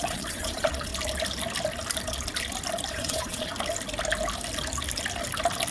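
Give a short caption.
Steady sound of running, splashing aquarium water with a continuous fine crackle and no break.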